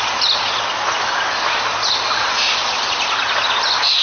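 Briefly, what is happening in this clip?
Small birds chirping over a steady background hiss.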